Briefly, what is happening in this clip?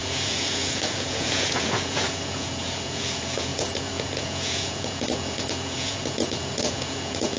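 Long fingernails tapping on a clear flat pane.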